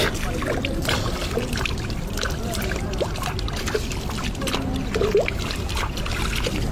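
Hands scooping pond water and letting it splash and dribble back, in irregular small splashes, as two people wash for ablution at the water's edge.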